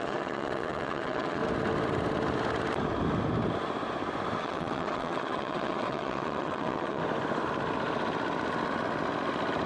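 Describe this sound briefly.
Kubota M6040SU tractors' diesel engines running steadily under load, pulling rotary tillers through wet paddy mud.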